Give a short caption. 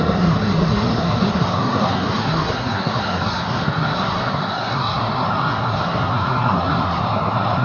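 Boeing 747-400 freighter's four jet engines running as it rolls along the runway.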